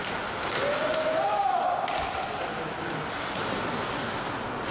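Hockey rink sounds: a few sharp clicks of sticks or puck on the ice over a steady arena background noise, with a voice calling out about a second in.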